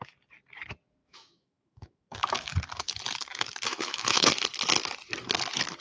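A few light clicks and taps, then, from about two seconds in, a 2020 Panini Select football card pack's foil wrapper being torn open and crinkled by hand, a steady crackling rustle of about four seconds.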